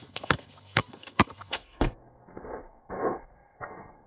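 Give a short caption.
Two basketballs being dribbled on concrete.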